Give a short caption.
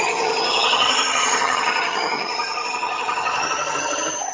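Electric motor and geartrain of a radio-controlled Hino 700 dump truck whining and rattling as it drives through mud. The whine's pitch creeps upward.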